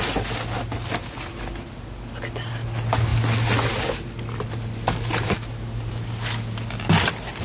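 Plastic garbage bags rustling and crinkling as hands dig through them, with scattered small clicks and a sharp knock about seven seconds in. A steady low hum runs underneath until the knock.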